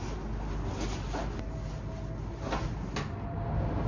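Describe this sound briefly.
Front door being unlocked and opened: a few faint clicks and knocks of the lock and latch over a low steady rumble.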